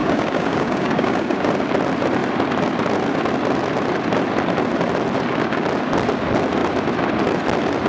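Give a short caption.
Daytime fireworks barrage: a dense, continuous run of bangs and crackling from shells and firecrackers bursting in quick succession.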